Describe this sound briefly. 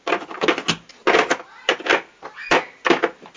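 Steel hex bits and a socket extension clicking and clattering against each other and a hard plastic socket-set case as they are handled and put away, with a few longer rattling clatters in between.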